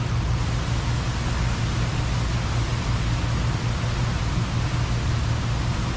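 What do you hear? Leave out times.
Large multi-jet fountain's water spray falling into its basin: a steady, even rush with a low rumble underneath.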